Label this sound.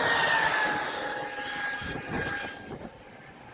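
passing vehicle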